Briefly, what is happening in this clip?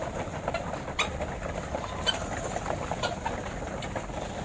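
Caged layer hens feeding at the cage troughs: a steady patter of pecks and small ticks against the wire and trough, with three sharper clicks standing out.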